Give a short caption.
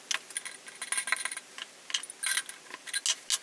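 Aluminium jig parts, bolts and hand tools clinking and knocking as the jig is put together by hand: scattered sharp metallic clicks.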